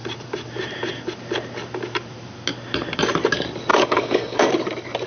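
Small clicks and taps of a screwdriver turning a screw in the plastic housing of a Zodiac MX6 pool cleaner, and of hands handling the plastic body, with a few sharper knocks around two and a half and three and a half seconds in.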